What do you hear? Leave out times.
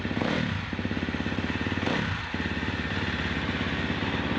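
KTM 250 SX-F motocross bike's single-cylinder four-stroke engine running on the stand.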